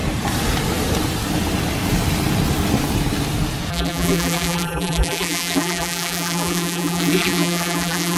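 Tomato halves sizzling face down on hot grill grates, a steady hiss that swells briefly near the end.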